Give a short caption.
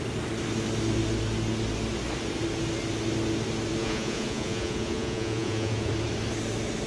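Steady mechanical hum with a low drone and a few steady higher tones, the running of fans or machinery in a car workshop.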